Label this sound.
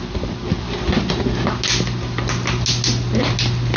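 plastic bag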